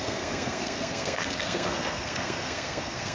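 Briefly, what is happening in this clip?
Water sloshing and lapping around a freshwater drum held at the surface so it can recover before release, with a few small knocks.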